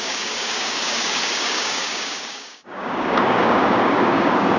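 Steady rush of a waterfall splashing into a pool, fading out just before halfway. After a moment of silence, a fuller, steady rushing outdoor ambience fades in.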